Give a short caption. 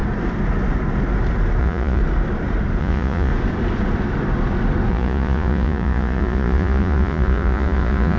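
Steady engine and road noise inside the cabin of a moving car, with a strong low rumble.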